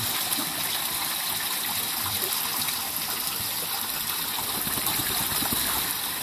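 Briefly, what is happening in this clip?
Shallow water running and trickling in a concrete channel, with splashes from two golden retrievers wading through it.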